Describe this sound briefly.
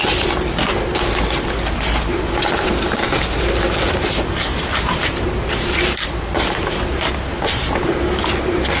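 Bank of England polymer banknotes being handled and sorted by hand, with a continual, uneven run of crisp crackles and snaps as the plastic notes are flicked and laid down.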